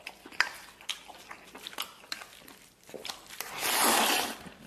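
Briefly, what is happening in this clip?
Close-miked eating: chewing and lip smacking on mouthfuls of mixed rice, with chopsticks clicking against a steel basin.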